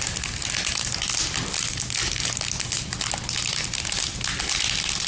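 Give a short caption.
Crinkly plastic wrapper of a bag of Mini Robin Eggs candy crinkling continuously as it is handled in the hands.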